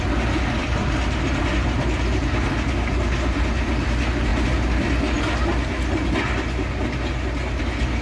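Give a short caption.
Heavy quarry machinery running together: a tracked mobile rock crusher and the diesel engine and hydraulics of a Volvo EC380DL excavator, a steady low rumble under continuous rattling, with irregular louder clatters of rock.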